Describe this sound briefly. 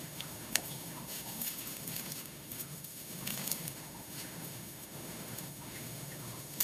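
Scattered faint clicks and light handling noises from steel dissecting forceps and gloved hands at work.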